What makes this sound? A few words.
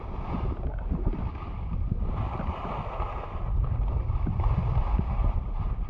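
skiing wind noise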